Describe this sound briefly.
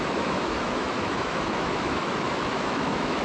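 Steady rush of flowing river water.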